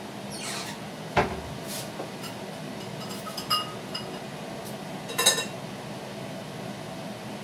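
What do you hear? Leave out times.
Dishes and cutlery clinking and knocking on a kitchen counter: scattered short clinks, some ringing briefly.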